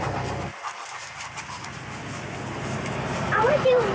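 Fila Brasileiro (Brazilian mastiff) panting softly, followed by a high-pitched voice starting to speak near the end.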